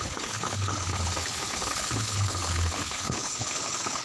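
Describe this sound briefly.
Mango chutney simmering in water in a metal kadai, a steady bubbling hiss.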